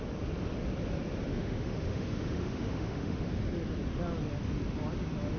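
Steady loud rushing of turbulent white water churning through a canal below a dam spillway, with a deep rumble from the current.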